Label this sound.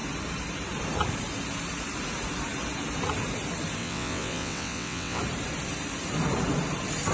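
capsule filling machine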